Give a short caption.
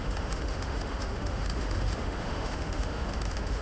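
Sinner Mango Sport velomobile rolling fast on a paved path: steady wind on the microphone over a deep road rumble through the shell, with frequent small rattles.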